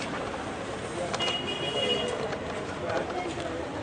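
Indistinct voices over steady street and traffic noise, with a brief high steady tone about one and a half seconds in.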